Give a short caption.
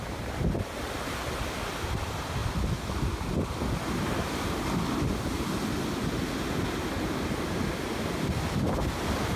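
Large surf waves breaking and white foam washing up the sand, a continuous rushing. Wind buffets the microphone now and then in brief low thumps.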